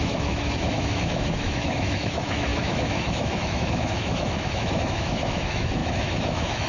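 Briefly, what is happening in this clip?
Full LHB rake of Humsafar Express coaches running through a station without stopping: a steady rush of wheels on rail with clatter from the passing bogies.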